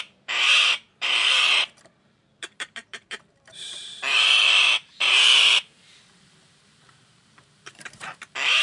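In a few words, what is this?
myna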